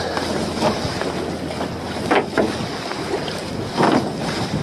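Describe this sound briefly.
A lobster pot line being hauled hand over hand into an aluminium dinghy: wet rope coming in over the metal gunwale and dropping into the boat.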